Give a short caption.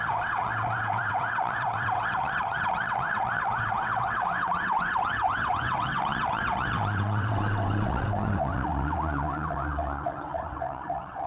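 Fire apparatus siren responding to a call, growing steadily louder, switching to a fast warble.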